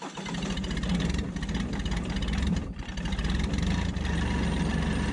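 Massey Ferguson GC1723E compact tractor's diesel engine running loud and steady under load as the tractor works in the dirt, starting and stopping abruptly.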